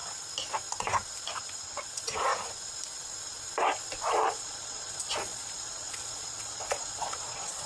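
A black nylon slotted spoon stirring a thick, simmering tomato and seafood sauce in a nonstick frying pan: irregular short scrapes and wet sloshes, the loudest pair about three and a half seconds in.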